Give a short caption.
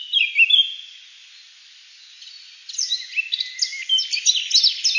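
A songbird singing in woodland.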